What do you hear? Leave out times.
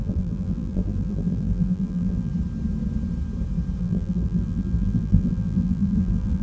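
Distant rumble of a Proton-M rocket's first-stage engines during ascent.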